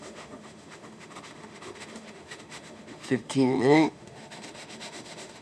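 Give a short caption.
Scratching the coating off a paper lottery scratch-off ticket: a fast, continuous run of rubbing strokes.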